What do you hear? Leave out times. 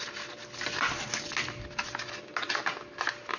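Paper leaflets and stiff cardboard box inserts handled and set down: faint rustling with scattered small clicks and taps.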